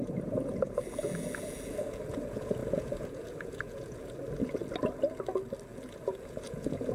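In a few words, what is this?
diver bubbles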